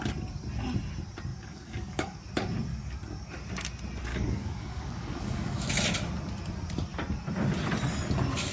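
Key clicking and turning in the lock of a corrugated metal roller garage door, then the door rattling as it is pulled up by its handle, loudest about five and a half seconds in and again near the end.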